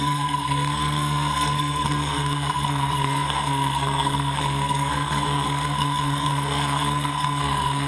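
Homebuilt drone's motors and propellers running at a steady pitch, a loud even whine and buzz heard from on board during flight.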